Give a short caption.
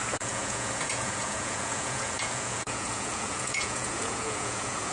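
Meat and fish pieces dropping from a plate into a pot of simmering sauce.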